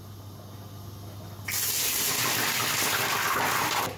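About halfway through, liquid hits a hot frying pan on a gas hob and sizzles and boils up loudly with a steady hiss. The hiss drops away suddenly near the end.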